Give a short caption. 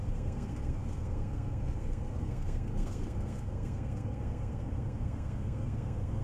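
Steady engine and tyre drone inside a moving vehicle cruising on a highway, a constant low hum with no change in pace.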